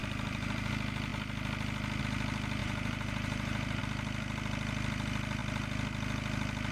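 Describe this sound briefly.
Perkins 4.108 four-cylinder diesel engine of a generator set running steadily with no load, warming up shortly after a cold start.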